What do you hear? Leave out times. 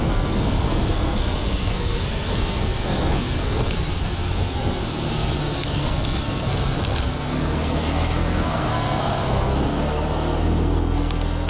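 Honda PCX scooter's single-cylinder engine running at speed under wind buffeting on the helmet microphone, with the hiss of tyres on wet asphalt.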